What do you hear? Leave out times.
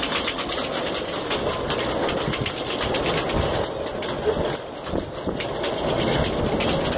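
Strong gusting wind buffeting the microphone and the boat's canvas enclosure, with many sharp flaps and knocks.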